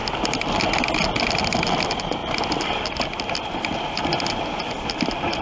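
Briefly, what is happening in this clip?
Dog sled running over packed snow: a steady hiss and rattle from the runners and sled frame, with a few knocks as it bumps along.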